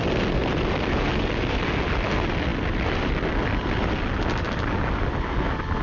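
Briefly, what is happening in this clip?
KTM 200 EXC two-stroke enduro motorcycle being ridden, its engine nearly buried under heavy wind noise on the helmet-mounted microphone.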